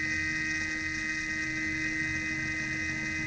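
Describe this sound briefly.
Small electric motor of a radio-controlled model boat running at speed.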